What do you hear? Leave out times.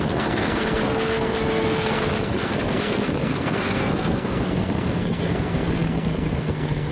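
Motorcycle engine running while riding, its pitch climbing several times as it accelerates, with wind noise on the microphone.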